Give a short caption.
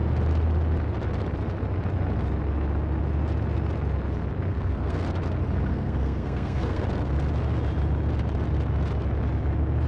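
Leopard 1 tank on the move over rough ground: its 10-cylinder multi-fuel diesel engine runs with a steady low drone, mixed with the clatter of tracks and running gear, as picked up by a camera on the turret roof.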